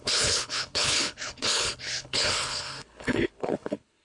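A series of four rough, breathy rushes of noise close to a phone's microphone, like hard breaths or gasps, then one sharp thump about three and a half seconds in.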